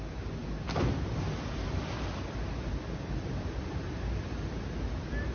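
Steady rush of a small waterfall and river cascade, with one splash about a second in as a person jumps from a rock into the pool.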